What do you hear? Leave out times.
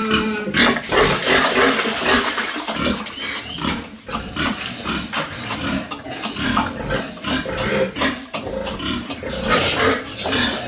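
A sow eating from a concrete trough.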